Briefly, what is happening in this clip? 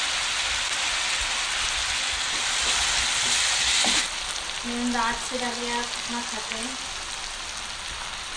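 Onion-tomato masala sizzling and frying in a kadhai while a spatula stirs it, with a few sharp knocks of the spatula against the pan.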